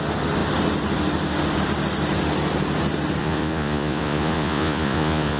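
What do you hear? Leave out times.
Motorboat under way: a steady engine hum beneath a constant rush of wind and water along the hull.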